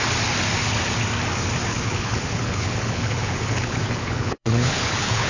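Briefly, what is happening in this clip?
Steady rushing noise with a low hum underneath.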